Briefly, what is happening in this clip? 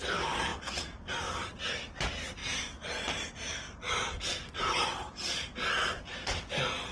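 Heavy, rapid breathing and gasps of a man worn out late in a long set of burpees, with a few sharp thumps from his body on the mat.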